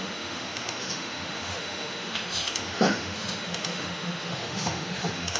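A few faint, scattered computer mouse clicks over a steady background hiss with a thin high tone.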